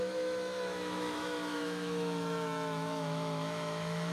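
Supercharged engine of a modified pulling pickup running flat out as it drags a pulling sled. The pitch sags slightly midway and climbs back up.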